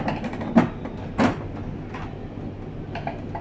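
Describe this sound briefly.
Plastic side cover of a Fuji Xerox DocuPrint CM225 printer being pried off with a screwdriver: several sharp clicks and creaks as its snap clips let go.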